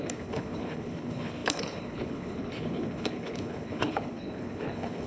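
Small clicks and taps of a screwdriver and fingers working at a Stihl BG 55 leaf blower's carburetor while the high-speed adjustment screw is backed out, with the engine off. Two sharper clicks stand out, about one and a half seconds in and again about four seconds in.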